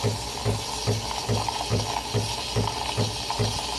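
Breville Barista Pro steam wand steaming milk in a stainless steel pitcher: a steady hiss of steam through the milk with a regular low pulse about two and a half times a second.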